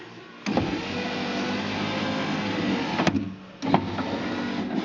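Power window motor from a 1989 Ford Aerostar, fitted in a De Tomaso Pantera door, driving the window glass through the door mechanism. It starts with a click about two-thirds of a second in and runs steadily for about two and a half seconds. It then stops with a click and starts again half a second later.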